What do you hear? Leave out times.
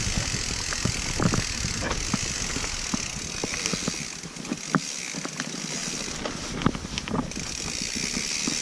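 Mountain bike rattling and clattering as it rolls down a rough dirt trail, with many scattered knocks from the bike over bumps.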